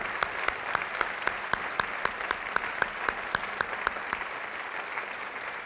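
Audience applauding, with one pair of hands close by clapping sharply and evenly at about four claps a second. The close claps stop about four seconds in, leaving the general applause.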